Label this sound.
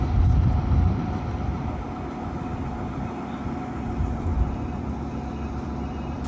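concrete pump truck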